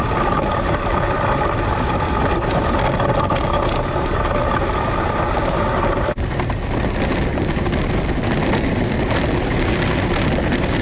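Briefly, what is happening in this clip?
Ice boat running fast over lake ice: a steady rush of wind and runners scraping on the ice.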